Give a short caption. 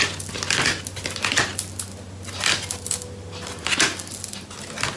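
A deck of picture cards being shuffled and handled by hand: a string of soft, irregular rustles and flicks.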